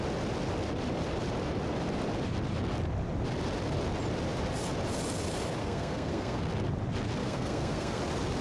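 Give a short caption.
Airflow of a hang glider in flight rushing over a wing-mounted camera's microphone: loud, steady wind noise with slight gusty swells.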